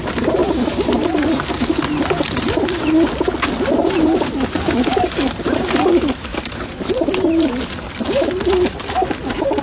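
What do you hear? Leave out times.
Domestic pigeons cooing in a coop, in repeated low bouts.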